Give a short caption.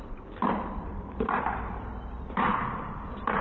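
Horse's hooves clip-clopping on cobblestones as a horse-drawn carriage goes by.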